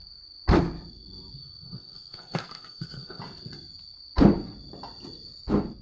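A car's side door being shut: three heavy thunks, one about half a second in and two close together near the end, with lighter knocks and rattles between. The door's hinge pins are badly worn, which makes it hard to close.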